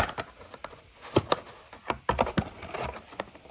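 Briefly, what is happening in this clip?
Cardboard-and-plastic blister packaging of a Matchbox die-cast toy car being torn and pulled open by hand: irregular tearing and crinkling with many sharp clicks and snaps.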